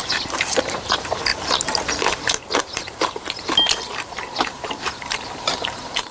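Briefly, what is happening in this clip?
Close chewing and wet lip-smacking of people eating boiled pigs' feet (jokbal), a dense run of quick irregular smacks and clicks.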